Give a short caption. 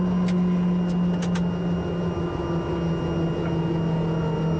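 Helicopter engine running steadily, a loud, even hum with a steady pitch.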